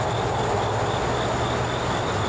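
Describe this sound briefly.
Outdoor ambience: a steady low engine-like hum under a rapid, evenly pulsing high trill and a steady high whine, typical of late-summer insects calling.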